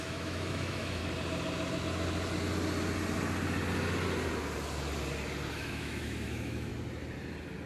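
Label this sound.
road traffic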